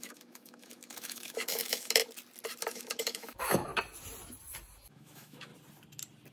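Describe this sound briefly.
Hand assembly of a carbon-fibre drone frame arm: scattered clicks, taps and light clinks as the tubes, clamp fittings and small screws are handled and fitted together.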